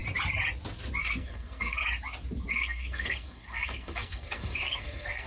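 Short, high animal calls repeated roughly every half second to second, over a steady low hum.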